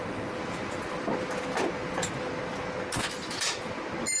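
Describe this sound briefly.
Hand handling of a headlight and the sheet-steel grille panel around it: scattered light clicks, taps and small metallic knocks at irregular intervals. A faint steady hum runs beneath.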